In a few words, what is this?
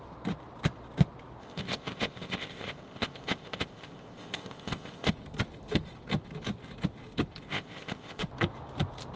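soil packing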